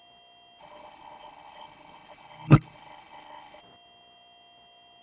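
Steady 11,000 Hz sine test tone, played on the left channel and then switched to the right, with a short click and break about two and a half seconds in where it changes channel.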